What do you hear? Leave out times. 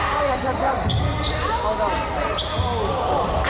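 Indoor basketball game: a ball bouncing on a hardwood gym floor while players and spectators call out, all echoing in a large gymnasium.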